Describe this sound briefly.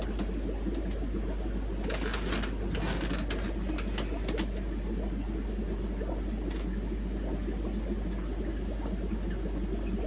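Steady low hum and whir of aquarium pumps and filtration running.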